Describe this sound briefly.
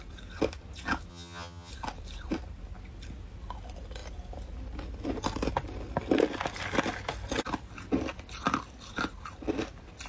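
Hard clear ice being bitten and crunched between the teeth.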